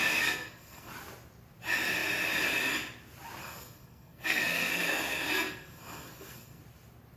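Three forceful, noisy exhalations, each about a second long and roughly two and a half seconds apart: a karateka's controlled breath, timed to tighten the abdomen as part of the feet, pelvis, breath sequence that directs power into a punch.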